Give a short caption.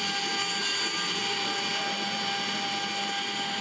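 CNC wood router running, its spindle holding a steady high whine over the noise of a thin carving bit milling a wooden relief icon.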